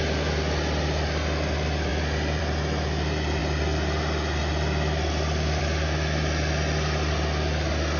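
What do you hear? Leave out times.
Preet 6049 tractor's diesel engine running steadily under heavy load while pulling two 16-disc harrows, a constant deep drone.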